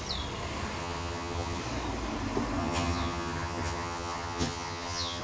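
Steady background hum with a few light clicks and short falling squeaks, then near the end a single sharp chop of a cleaver through roast chicken onto a wooden chopping board.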